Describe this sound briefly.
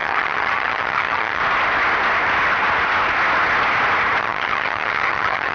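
Audience applauding: a loud, steady round of applause.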